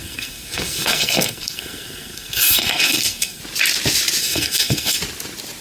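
Cardboard boxes and plastic shrink-wrap rustling and crinkling as fireworks packages are handled, in two short spells, with a light knock about three and a half seconds in.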